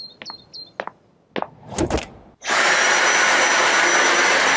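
A few short high chirps and clicks. About two and a half seconds in, a Dyson V8 cordless stick vacuum starts running with a steady rush of air and a thin high whine.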